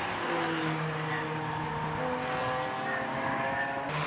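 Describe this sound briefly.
Cars passing one after another on a race circuit, their engines revving hard: each note climbs as the car accelerates, drops at a gear change, and climbs again.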